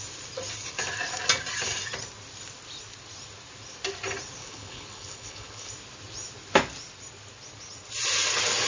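Sliced onions sizzling in hot oil in a stainless steel pot, stirred with a slotted spoon that knocks against the pot a few times. About eight seconds in, a loud hiss for a second and a half as water hits the hot oil, then a glass lid is set on with a clack.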